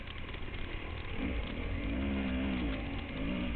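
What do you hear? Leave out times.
Off-road dirt bike engine being ridden, its revs rising and falling over and over with throttle and gear changes, over a steady rush of wind noise.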